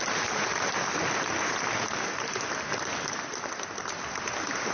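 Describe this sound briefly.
Audience applauding.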